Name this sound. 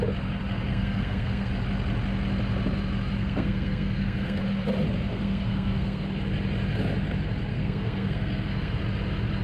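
gas pump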